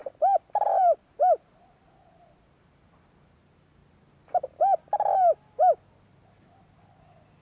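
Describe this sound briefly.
Spotted dove cooing.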